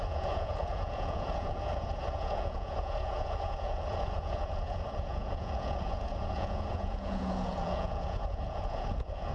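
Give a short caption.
Steady wind rush over a handlebar-mounted camera's microphone, mixed with the rolling noise of a road bike's tyres on asphalt at speed.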